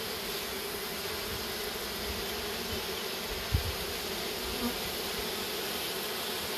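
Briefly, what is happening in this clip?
Steady buzzing hum of a large mass of honeybees, the rest of a shaken-down swarm crowding on a tray and walking into the hive entrance after their queen.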